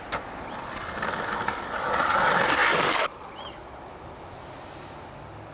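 Skateboard wheels rolling over rough concrete, a gritty rolling noise that grows louder and then cuts off abruptly about three seconds in. After that there is a quieter street background, with two sharp knocks near the end.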